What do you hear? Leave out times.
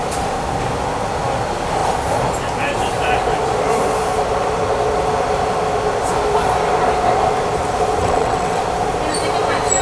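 Toronto subway train running through a tunnel, heard from inside the car.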